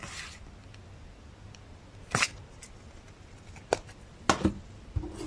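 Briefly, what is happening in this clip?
Playing cards being handled and put into a cardboard game box.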